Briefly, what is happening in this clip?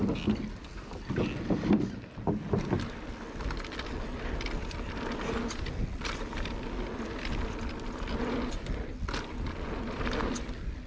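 Wind buffeting the action-camera microphone while an Orbea Rise electric mountain bike rolls fast down a dry dirt trail, tyres rumbling on the ground. Short knocks and rattles from the bike over bumps come throughout.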